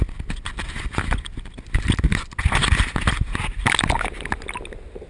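Sea water sloshing and gurgling around an action camera as it is dipped under the surface beside the boat, with scattered knocks and clicks and a louder cluster of knocks about four seconds in.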